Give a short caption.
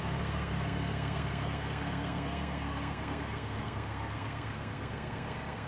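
Yamaha XJ6F Diversion's 600cc inline-four engine idling steadily.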